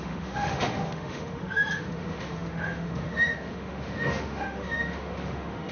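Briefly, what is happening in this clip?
MAZ 105.065 articulated city bus on the move, heard from inside the cabin: a steady low drone of engine and drivetrain, with frequent knocks and rattles from the body and short high squeaks.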